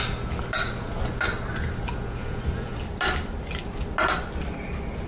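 Stirring chopped strawberries in a stainless steel saucepan with a metal utensil, which clinks against the pan about five times at irregular intervals.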